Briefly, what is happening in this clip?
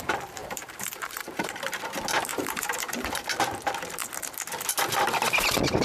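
Australian king parrots cracking sunflower seeds in their beaks and picking at a seed plate: a dense, uneven run of small clicks and crunches.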